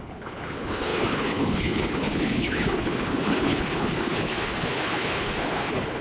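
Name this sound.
ocean waves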